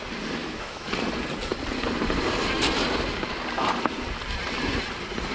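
Wind buffeting the microphone and mountain bike tyres rolling over a dirt trail on a fast descent, with a few sharp clicks scattered through.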